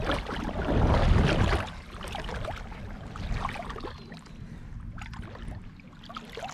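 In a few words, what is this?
kayak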